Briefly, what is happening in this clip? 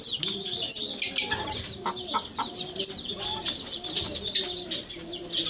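Chickens and pigeons in their coop: low clucking and cooing with chirps, broken by repeated short bursts of wing flapping.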